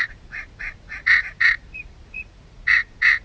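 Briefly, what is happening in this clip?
Duck quacking: a run of loud, short quacks in quick succession.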